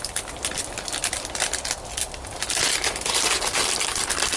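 Freshly lit kindling crackling and popping in a small Eldfell tent wood stove on its first test burn, a dense run of irregular sharp snaps that thickens about three seconds in.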